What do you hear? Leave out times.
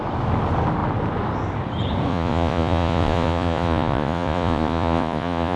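Cars driving along a brick-paved street, with steady tyre and traffic noise.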